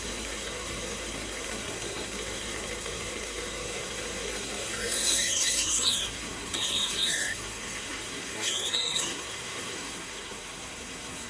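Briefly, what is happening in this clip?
Boat engine running steadily under way.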